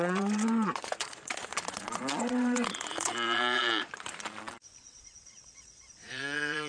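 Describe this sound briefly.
Cattle mooing.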